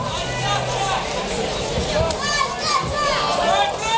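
Boxing-arena crowd: many voices talking and shouting at once, with no single voice standing out.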